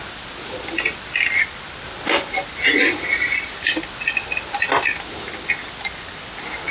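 Small plastic clicks and scraping as the lime-green plastic wheel of a G.I. Joe Ninja Lightning Cycle toy is pushed and turned onto its axle. Two sharper clicks stand out, about two and four and a half seconds in.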